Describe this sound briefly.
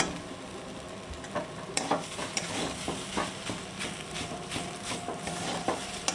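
Steel spatula scraping and knocking against a metal kadhai, over and over, as a grated radish and potato stuffing is stirred and fried, with a light sizzle underneath. The stirring cooks off the radish's water.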